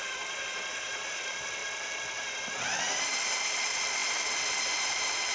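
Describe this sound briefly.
Electric drill with a small 3.5 mm bit piloting a hole through a strimmer's shaft tube.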